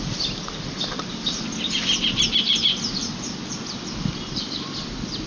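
A bird calling a quick run of short, high, falling chirps, loudest about one and a half to two and a half seconds in and fading out near the end, over a steady outdoor hiss.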